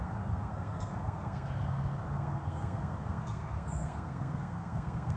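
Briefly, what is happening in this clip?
Outdoor background ambience: a steady low rumble with a few faint, short high chirps scattered through it.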